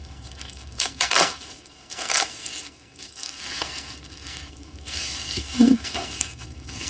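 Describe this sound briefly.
Sticky tape being peeled and ripped off bubble wrap, with the plastic wrap crinkling and rustling as a bundle of ink sample vials is unwrapped by hand.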